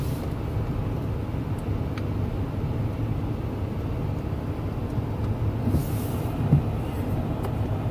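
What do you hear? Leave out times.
Steady low rumble of a car engine, heard from inside the cabin as the car idles and creeps forward into an automatic car wash bay.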